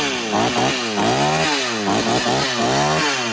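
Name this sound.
chainsaw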